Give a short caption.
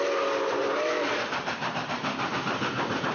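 Nickel Plate Road 765's steam chime whistle blowing a run of long blasts with a short one between the last two, the long-long-short-long signal for a grade crossing.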